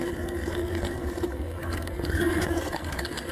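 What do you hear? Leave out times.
Mountain bike riding over dirt singletrack, heard from a camera mounted on the bike: a steady rumble and rattle from the tyres and frame, with a few scattered clicks.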